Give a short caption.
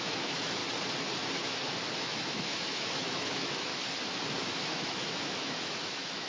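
Tropical-storm wind and heavy rain: a steady rush of noise that swells and eases slightly with the gusts.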